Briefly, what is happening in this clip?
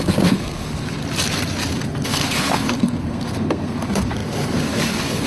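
Plastic carrier bags crinkling and plastic bottles knocking together as a bag of plastic litter is emptied out, in short scattered crackles over wind rumble on the microphone.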